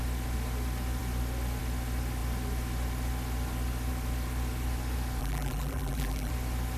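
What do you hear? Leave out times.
A steady low hum made of several fixed pitches that hold unchanged throughout.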